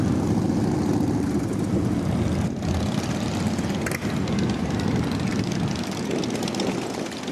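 Motorcycle engines rumbling loudly, easing off about five and a half seconds in.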